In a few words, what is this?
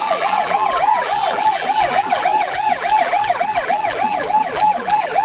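ambulance siren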